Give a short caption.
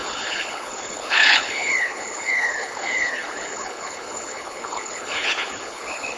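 A mix of birds chirping and calling over a steady background hiss.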